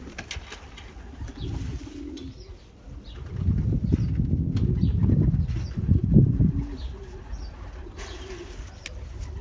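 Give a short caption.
Racing pigeons cooing over and over in low repeated calls.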